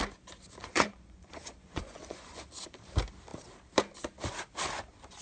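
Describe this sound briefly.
A VHS cassette and its cardboard sleeve being handled and turned over. Irregular plastic clicks and knocks come between rustling of the sleeve.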